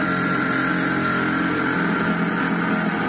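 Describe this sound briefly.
Reciprocating saw running steadily as its blade cuts through the sheet-metal cowl panel under a truck's windshield.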